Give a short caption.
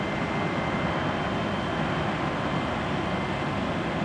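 Cat C13 diesel engine of a Freightliner M2 bucket truck running steadily while the boom hydraulics work, with faint steady high tones over the engine noise.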